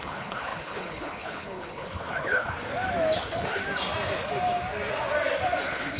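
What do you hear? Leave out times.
A youth basketball game in a gym: the ball bounces on the hardwood court among players' and spectators' shouts, echoing in the large hall.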